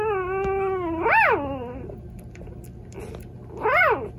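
Week-old puppy crying: a long, held whine, then a short squeal that rises and falls about one and a half seconds in, and another one near the end.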